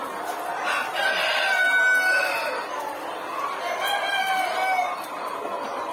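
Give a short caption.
A flock of caged Giriraja chickens clucking and calling.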